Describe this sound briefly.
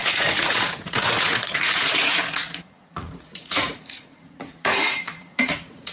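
Food-preparation sounds in a series of cuts.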